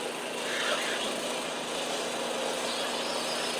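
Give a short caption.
International Harvester Cub Cadet garden tractor engine running steadily under load while dragging a stoneboat sled, getting gradually louder as it comes closer.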